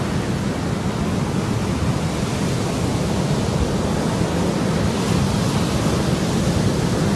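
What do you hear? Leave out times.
Ocean surf breaking on a sandy beach: a steady low rumble of the waves, with the hiss of foam washing up the sand swelling and fading several times.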